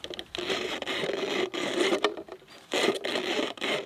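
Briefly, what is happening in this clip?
A clear plastic bottle being cut into a long continuous strip with a small hand-held bottle cutter.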